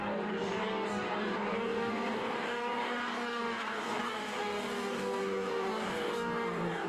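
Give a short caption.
A pack of mini stock race cars running at racing speed, several engines heard at once. Their pitch rises and falls in slow swells as the cars accelerate and lift around the oval.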